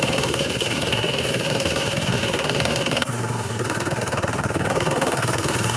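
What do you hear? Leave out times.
Kubota single-cylinder diesel engine of a Quick two-wheel rotary hand tractor running steadily under load as the tractor works through the paddy.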